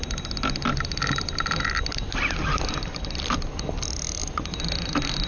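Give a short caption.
Spinning reel being cranked by hand, its gears and bail clicking rapidly, with rubbing handling noise close to the microphone.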